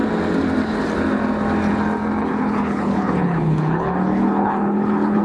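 Supercharged alcohol-burning race boat engine running hard at speed, with a steady note. Its pitch dips briefly about three seconds in, then climbs back.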